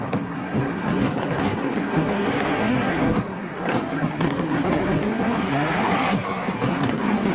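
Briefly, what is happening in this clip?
Aerial fireworks going off in quick succession: a loud, continuous barrage of bangs and crackling.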